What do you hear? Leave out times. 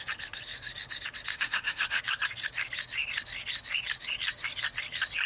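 A sharpening stone rubbed dry by hand against the steel shift drum of a Buell Blast, stoning down a burr on the drum.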